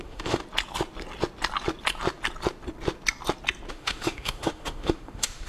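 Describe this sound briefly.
Close-miked crunching and chewing of whole raw shallots coated in chili sauce: a dense run of crisp bites and chews.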